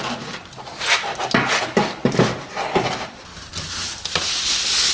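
Crinkling and rustling of a 6-inch aluminum flexible duct being bent and moved into place, with irregular knocks from handling the portable blower it is attached to. The crinkling is densest about four seconds in.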